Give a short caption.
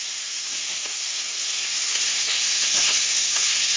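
Chopped bacon sizzling as it fries in a skillet.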